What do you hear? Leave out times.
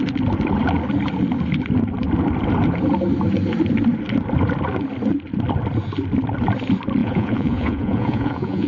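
Muffled underwater gurgling and bubbling heard through a submerged camera: a scuba diver's exhaled bubbles and water moving around the housing. It is a dense, steady rush with a few brief dips.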